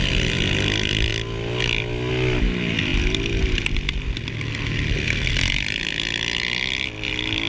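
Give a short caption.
A mini dirt bike's engine, heard from on the bike, revving hard and repeatedly climbing and dropping in pitch as the rider accelerates and backs off around the track.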